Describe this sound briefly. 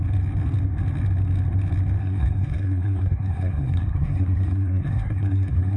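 Steady, loud low rumble of a moving bicycle heard through a seat-mounted action camera: wind on the camera and road vibration through the mount.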